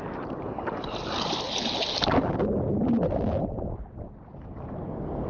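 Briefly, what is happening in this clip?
Seawater sloshing and splashing right at the microphone as a bodyboarder paddles through the surf.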